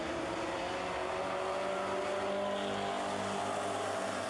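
Street stock race cars running at speed around a dirt oval, a loud steady engine drone whose pitch drifts slowly as the pack circles.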